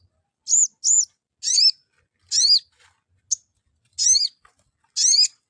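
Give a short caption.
Male olive-backed sunbird calling.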